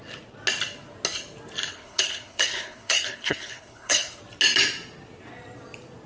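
Metal cutlery clinking and scraping against a ceramic plate while eating: about ten sharp clinks in quick succession, the loudest two near the end.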